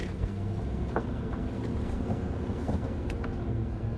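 Car cabin sound as the car drives: a steady low engine and road rumble with a few faint clicks and rattles.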